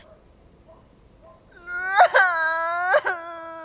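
A young woman crying aloud in drawn-out wailing sobs, starting about two seconds in after a near-silent pause.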